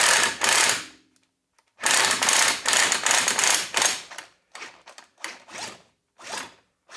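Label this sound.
power tool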